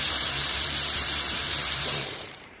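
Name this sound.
power ratchet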